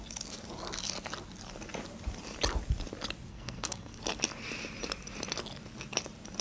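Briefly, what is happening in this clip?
Close-miked chewing of a mouthful of sushi roll, with irregular wet mouth clicks throughout.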